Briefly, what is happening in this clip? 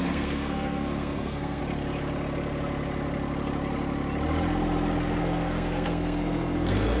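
Tractor engine running steadily at the loader and box blade.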